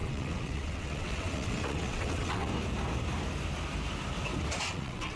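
Steady low rumble of heavy diesel vehicles, with four sharp metallic clanks as wheels cross the ferry's steel loading ramp: two about one and a half seconds in and two more near the end.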